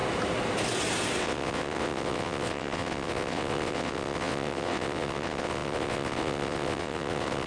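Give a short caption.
Steady whir of a running Dell PowerEdge 840 server's cooling fans.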